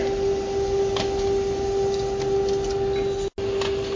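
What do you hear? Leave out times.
Canon colour multifunction printer making a colour copy.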